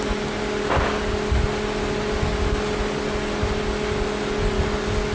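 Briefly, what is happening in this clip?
Steady electrical hum with a constant hiss, and a few faint clicks and rustles.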